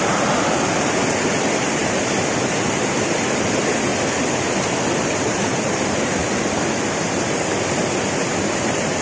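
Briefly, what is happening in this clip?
Steady rushing of a rocky mountain river's rapids.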